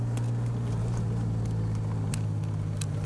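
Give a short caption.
1981 DeLorean DMC-12's Stage-2 PRV V6 engine, heard from inside the cabin, pulling the car down the street at a steady engine speed.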